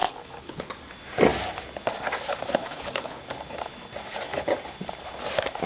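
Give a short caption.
Handling noise from a black tablet case as a tablet is fitted into it: scattered taps, clicks and rubbing.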